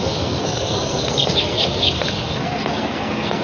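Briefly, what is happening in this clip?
Water trickling and splashing from hanging push-valve washbasins as hands and faces are washed, with scattered small drips and taps.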